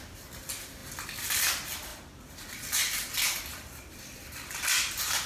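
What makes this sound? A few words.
plastic bag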